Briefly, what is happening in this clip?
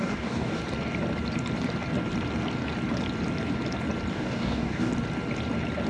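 GE dishwasher running mid-cycle: steady spraying and sloshing of water inside the tub, with small droplet ticks and a faint steady high tone.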